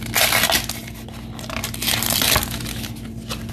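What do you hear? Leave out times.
Foil wrapper of a Pokémon Fusion Strike booster pack crinkling and tearing as it is opened.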